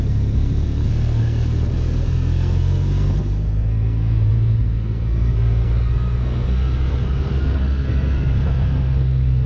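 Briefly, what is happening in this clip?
BMW touring motorcycle engine running at road speed, with wind rush.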